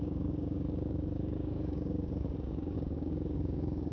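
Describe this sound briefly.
Yamaha Raptor 700 ATV's single-cylinder four-stroke engine running at a steady, moderate speed, heard close up from the handlebars.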